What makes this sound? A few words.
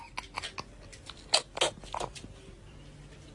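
laughter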